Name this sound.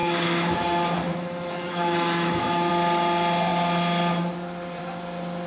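hydraulic press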